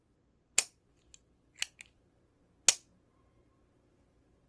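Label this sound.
clicks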